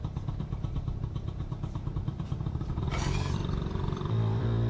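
Honda Motocompo scooter's small two-stroke engine running with a fast, uneven pulse, with a brief rush of noise about three seconds in; near the end the sound settles into a steadier, deeper hum.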